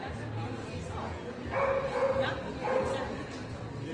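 A dog barking: a short run of barks about two seconds in, then one more about a second later.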